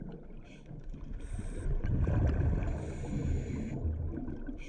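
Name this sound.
scuba regulator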